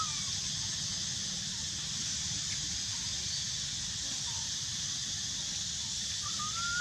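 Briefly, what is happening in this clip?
Steady high-pitched drone of forest insects throughout.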